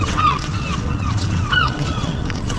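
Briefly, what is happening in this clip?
A flock of waterfowl calling, many short repeated calls overlapping one another.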